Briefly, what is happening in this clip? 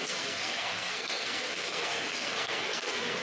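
Potato pakoras (gram-flour fritters) deep-frying in hot oil.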